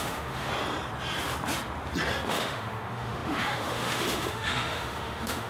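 Repeated sandbag power cleans: short slaps and thuds of the sandbag being caught and set down, about once a second, mixed with sharp exhalations and grunts of exertion.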